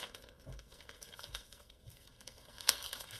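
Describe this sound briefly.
A plastic blind-bag packet being torn open by hand, with the wrapper crinkling.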